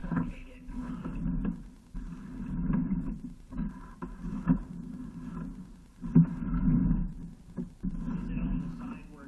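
Indistinct, muffled talking that breaks into short stretches, with a few sharp knocks.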